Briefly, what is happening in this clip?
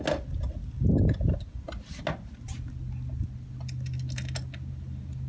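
Scattered light clicks and clinks of small metal hardware, screws and mounting pieces for a locking fuel door, being handled and fitted.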